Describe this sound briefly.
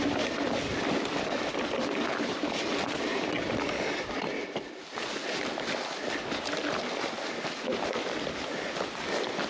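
Mountain bike ridden slowly up a rocky dirt trail: tyres crunching over gravel and stones and the bike rattling in a continuous run of small clicks and knocks, with the rider breathing hard on the climb.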